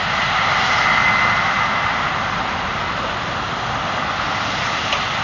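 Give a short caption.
Case IH 9230 combine harvester running steadily while cutting and threshing peas.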